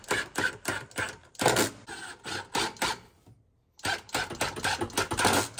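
Rapid series of sharp knocks, about five or six a second, in two runs with a brief break about two-thirds of the way through.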